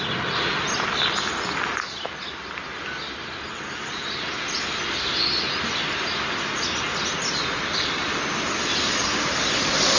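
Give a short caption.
An electric locomotive hauling a long freight train of hopper wagons approaches.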